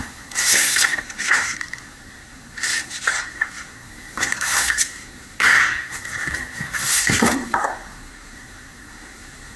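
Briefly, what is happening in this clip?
Packaging being handled and torn open: irregular bursts of rustling, crinkling and tearing, with short quiet gaps between them.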